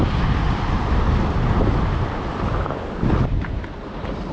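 Wind buffeting the microphone, with ocean surf washing in underneath; the noise eases off slightly toward the end.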